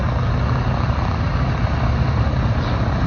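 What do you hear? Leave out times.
The twin radial engines of a Beechcraft Model 18 running steadily at idle.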